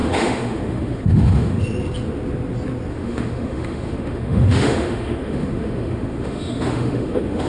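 Indistinct talk among people by the squash court, with a heavy low thud about a second in and a softer thud near four and a half seconds in.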